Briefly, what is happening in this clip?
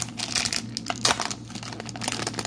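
Foil wrapper of a WWE Panini Prizm trading card pack crinkling and tearing as it is ripped open and peeled back by hand.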